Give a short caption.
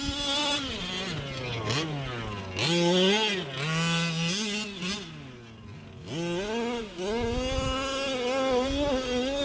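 Losi 5ive-T RC truck's small two-stroke gas engine revving up and down under repeated throttle blips, its pitch rising and dropping again and again.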